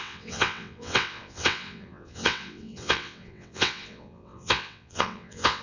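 Santoku-style knife chopping an onion on a cutting board: sharp knocks of the blade striking the board, about two a second and unevenly spaced.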